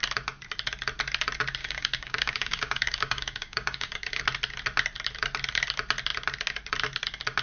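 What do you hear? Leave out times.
Fast, continuous typing on a custom mechanical keyboard: an aluminium Aanzee case with a brass plate, lubed Holy GSUS tactile switches and GMK keycaps. The keystrokes come as a dense run of clicks, with a few brief pauses.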